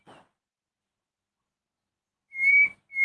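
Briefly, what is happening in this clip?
White-rumped shama (murai batu) singing.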